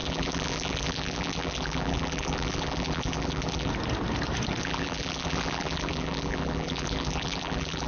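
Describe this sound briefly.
Mute swans feeding at the water surface, dipping and snapping their bills at floating pellets: many small wet clicks and splashes over a steady low background rumble.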